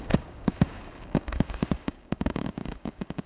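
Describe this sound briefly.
Aerial fireworks shells bursting in rapid succession, with dense crackling and popping.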